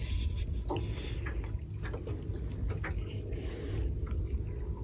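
Water lapping and slapping against a small aluminium skiff's hull under steady low wind rumble, with a few light knocks about a second apart.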